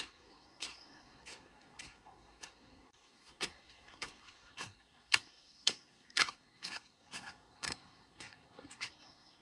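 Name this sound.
hoe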